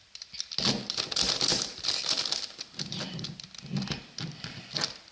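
Plastic Megaminx puzzle being turned quickly by hand: a fast, irregular run of clicks and clacks as its faces snap round, starting about half a second in.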